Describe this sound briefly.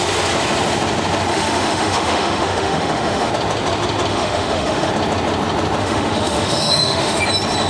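Heavy diesel demolition excavators at work, the CAT 350 L's engine running steadily under load while its bucket digs into broken concrete rubble, with continuous clattering and crunching.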